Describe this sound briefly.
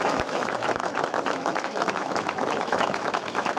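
A crowd applauding: many hands clapping densely and irregularly, holding steady throughout.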